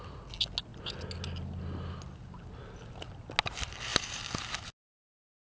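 Creek stones and gravel clicking and scraping under a hand in shallow water: a few sharp clicks about half a second in, then a quicker run of clicks with rushing noise near the end. The sound cuts out completely about a second before the end.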